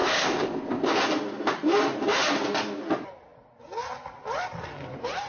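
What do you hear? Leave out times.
Lamborghini Aventador SVJ's naturally aspirated V12 with a modified exhaust, revved hard over and over in quick blips while standing still, on its stock engine tune.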